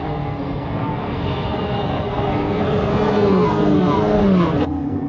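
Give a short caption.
Racing car engines running at high revs on track.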